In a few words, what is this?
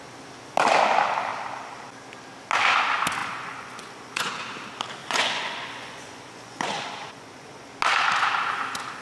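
baseball glove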